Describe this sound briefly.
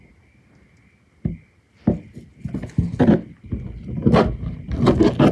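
Thick, sticky glue-and-activator slime being stirred and folded with a plastic spatula on a tabletop.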